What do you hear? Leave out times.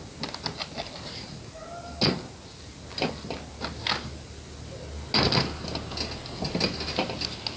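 Cat chewing dry kibble from a plastic tub: irregular faint crunches and clicks.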